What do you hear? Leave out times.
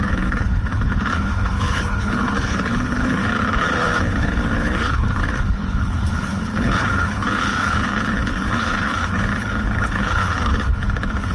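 Kawasaki KDX 220 dirt bike's single-cylinder two-stroke engine running hard under the rider, its pitch rising and falling as the throttle is worked.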